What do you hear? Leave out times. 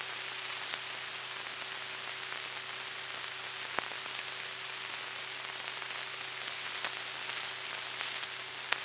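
Surface noise of an old optical film soundtrack: a steady hiss over a low hum, with scattered clicks.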